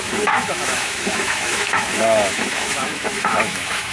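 Curry frying in a large aluminium pot over a wood fire, stirred with a long bamboo stick. The stick knocks against the pot three times, the first, about half a second in, the loudest.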